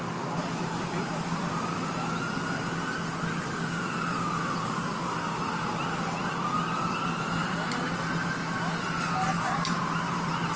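Emergency-vehicle siren in a slow wail, rising and falling in pitch twice, over a steady low hum.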